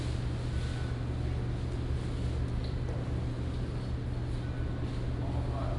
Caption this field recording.
At the university, Bicycle sound, Footsteps, Bell sound